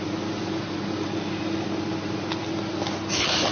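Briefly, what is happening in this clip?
Steady low hum of a ceiling fan's motor.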